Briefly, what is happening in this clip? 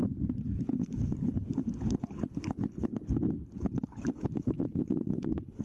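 Muffled underwater rushing and gurgling of water against an underwater camera.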